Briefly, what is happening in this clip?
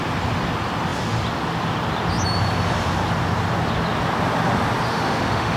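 Steady low engine hum under outdoor background noise, with a few faint high chirps.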